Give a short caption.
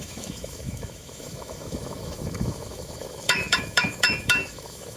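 Metal slotted spatula stirring a bubbling, boiling pulao stock in an aluminium pot over a wood fire.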